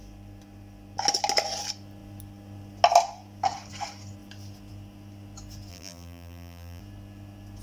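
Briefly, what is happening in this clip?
Scattered light clinks and taps of metal kitchenware: spoons knocking against steel as powdered spices are measured into a stainless-steel bowl. A steady low hum runs underneath.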